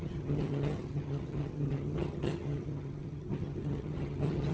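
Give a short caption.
R62A subway car running on track, heard from inside the car: a steady rumble with a constant hum and repeated clicking of the wheels over rail joints.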